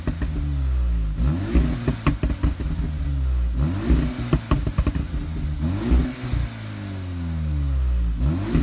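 Audi S3 8V's 2.0-litre turbocharged four-cylinder revved five times at standstill through its stock exhaust, each blip rising and falling back to idle. Some lift-offs bring crackles and pops from the exhaust.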